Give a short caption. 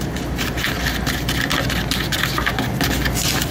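Small plastic spoon stirring a damp powder-and-water mix in a plastic tray: faint, irregular little clicks and scrapes.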